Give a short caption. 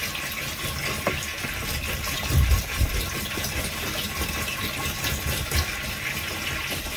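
Spring water pouring from a stone spout into a plastic bottle as it fills.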